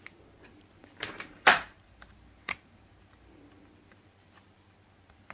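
Small clicks and taps from handling an opened iPhone XS, its display being swung open and a flex-cable connector pressed onto the logic board. One short, louder knock just under one and a half seconds in, and fainter ticks later on.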